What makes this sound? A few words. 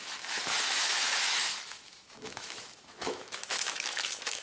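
plastic bag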